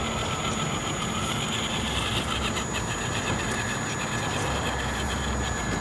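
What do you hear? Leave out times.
Electric radio-controlled car, a Traxxas Rustler, driving along a concrete path: a steady electric motor and speed-controller whine over the rumble of its small tyres, with a low hum that shifts in pitch as its speed changes.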